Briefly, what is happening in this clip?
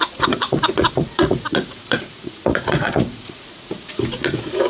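Chickens clucking.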